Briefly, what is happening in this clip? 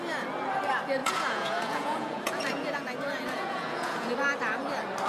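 Many voices chattering in an echoing sports hall, with occasional sharp clicks of badminton rackets striking a shuttlecock during a rally.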